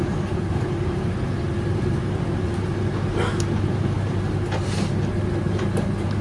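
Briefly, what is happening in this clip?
Front-loading washing machines running a quick wash, drums tumbling wet laundry with a steady motor hum and a few short clicks of items knocking against the drum.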